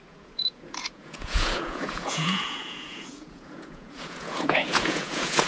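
A short high beep about half a second in, then a hiker's footsteps scuffing and clicking over rock and grit, thickening and getting louder in the last couple of seconds.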